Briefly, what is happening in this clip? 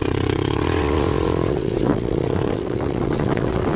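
Roketa 250cc buggy's CN250 single-cylinder four-stroke engine running through a Devil carbon fiber muffler while driving, with a smooth, deep exhaust note that rises and falls with the throttle, and some clattering from the bouncing chassis.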